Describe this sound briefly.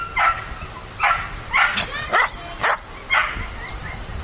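Dogs barking in play.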